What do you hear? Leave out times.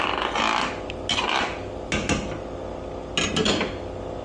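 A spoon scraping and stirring in a pot of soup: irregular rasping strokes, with a few sharp clicks of the spoon against the pot.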